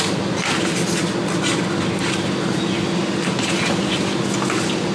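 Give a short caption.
Cardboard smartphone box insert and paper leaflets being handled.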